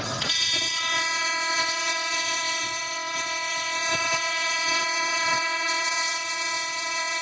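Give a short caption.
AC TIG welding arc on aluminum from a Miller Dynasty 280 run at its full 280 amps: a crackle as the arc strikes.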